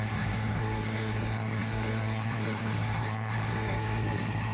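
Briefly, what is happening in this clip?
John Deere 2510 tractor engine running steadily under way, heard from the operator's seat just behind the upright exhaust stack.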